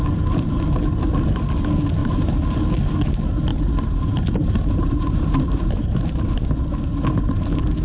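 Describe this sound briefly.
Wind buffeting the microphone of a camera moving with a bicycle: a steady low rumble, with scattered faint clicks from the tyres on a dirt path.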